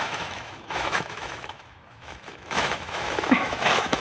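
Dry leaf litter crunching and rustling in several bursts, with a quieter pause near the middle.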